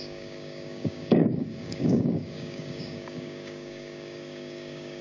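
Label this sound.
machine hum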